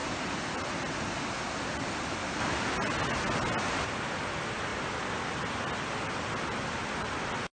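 Whitewater river rapids rushing over boulders: a steady wash of water noise that cuts off abruptly near the end.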